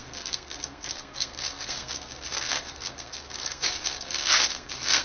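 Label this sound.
plastic wrapper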